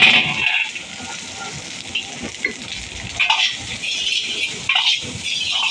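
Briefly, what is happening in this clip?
Chicken fried rice sizzling in a large black wok while a metal spatula stirs and tosses it, scraping and clanking against the pan many times over a steady frying hiss.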